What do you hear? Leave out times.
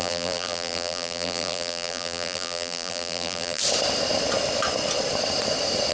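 Night ambience of steady, high-pitched insect calls.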